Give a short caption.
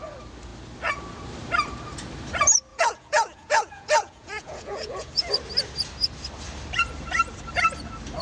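Many dogs carried on a transport truck barking and yelping over one another without let-up, with some drawn-out whines among the barks.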